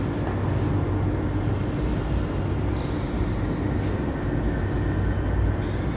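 Steady low mechanical hum and rumble with a few faint ticks.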